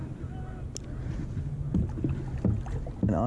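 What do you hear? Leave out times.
Low rumble of wind and water on a microphone mounted on a kayak, broken by a few short sharp clicks from handling a spinning rod and reel.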